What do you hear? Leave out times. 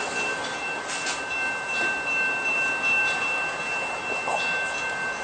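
Distant railroad grade-crossing bell ringing steadily, heard as two constant high tones, with a few faint clicks.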